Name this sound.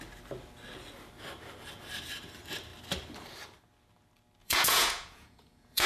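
nail gun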